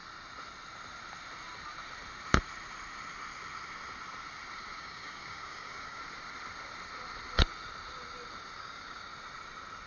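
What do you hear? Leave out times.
Steady rush of a small mountain stream cascading over rocks below a waterfall.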